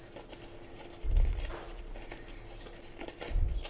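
Folded paper crinkling and rustling as a pleated paper fan is handled and opened out, with two dull thumps, about a second in and again near the end.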